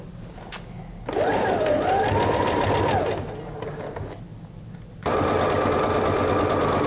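Electric household sewing machine stitching a seam through layered T-shirt knit fabric, in two runs. The first starts about a second in, speeds up, holds, then slows to a stop. The second starts about five seconds in and runs steadily; a couple of light clicks come before the first run.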